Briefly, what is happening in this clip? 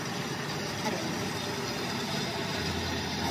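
Pedestal drill press running, its twist bit drilling through a steel wheel-centre plate with a steady mechanical drone.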